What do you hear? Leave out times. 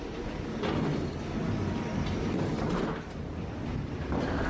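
Wheels of a rolling suitcase rumbling steadily along a jet bridge floor, with a few sharp knocks as they cross the floor's joints.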